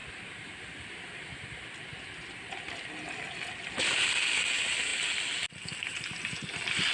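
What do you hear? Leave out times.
A metal spoon scrapes and clinks against a stainless steel wok as garlic, onion and ginger sauté in a little oil with a faint sizzle.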